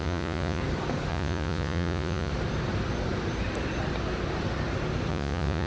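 Steady low rumble of outdoor background noise, with a couple of faint clicks about three and a half seconds in and near the end.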